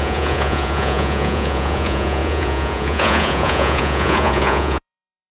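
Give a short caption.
Hydraulic excavator tearing apart a wood-frame house: wood cracking and splintering and debris crashing down in repeated bursts, over the steady running of the excavator's engine.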